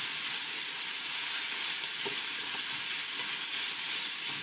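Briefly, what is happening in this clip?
Minced meat and chopped onion sizzling in a frying pan, with a wooden spatula stirring and knocking against the pan now and then.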